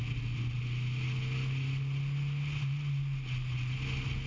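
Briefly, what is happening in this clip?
Neon's four-cylinder engine at track speed, heard from on board: a mostly steady engine note that drops and rises again several times as the car lifts and accelerates through the corners, over steady wind and tyre hiss.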